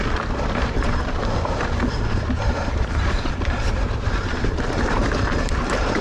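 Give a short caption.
Mountain bike ridden up a steep dirt singletrack climb.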